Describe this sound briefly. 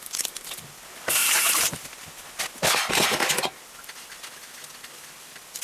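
Hands shaping minced-meat cutlets, with soft wet squishes and slaps of the mince between the palms in irregular bursts.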